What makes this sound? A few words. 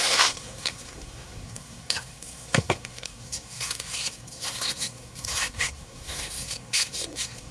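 trowel scraping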